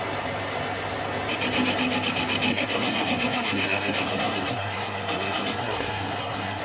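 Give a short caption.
A hand-turned muzzle cutter rasps against the rifle's muzzle in two spells of fast, even scraping.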